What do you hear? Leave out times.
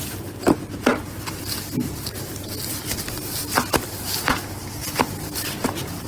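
Scattered plastic clicks and knocks as the dirt cup and filter of a Tzumi IonVac cordless handheld vacuum are worked back into place by gloved hands.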